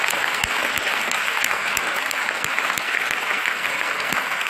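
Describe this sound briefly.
Large audience applauding in a concert hall: a dense, steady patter of clapping with a few individual sharp claps standing out.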